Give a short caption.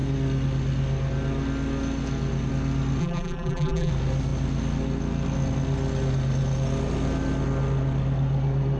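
Stand-on zero-turn mower engine running steadily at mowing speed with the blades cutting grass, a constant engine drone that barely changes as the mower moves around the lawn.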